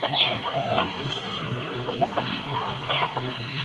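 Fowl clucking, with repeated high, falling chirps mixed in.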